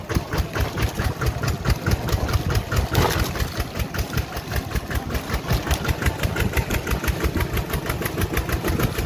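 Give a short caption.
Single-cylinder diesel engine of a two-wheel walking tractor chugging steadily under load with a rapid, even beat, with a few sharp knocks scattered through.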